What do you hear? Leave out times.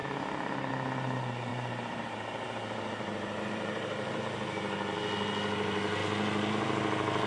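Scania 143M 500's V8 diesel engine running flat out under heavy load as the truck drags a pulling sled, getting steadily louder.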